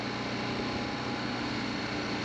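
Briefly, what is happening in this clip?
BMW G310GS motorcycle's single-cylinder engine running steadily at an even speed, its pitch barely changing.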